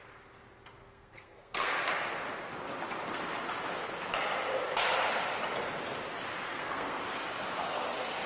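Ice hockey play on a rink: skate blades scraping on the ice, with sharp knocks of sticks and puck. The scraping starts loudly about one and a half seconds in and carries on, broken by a few knocks.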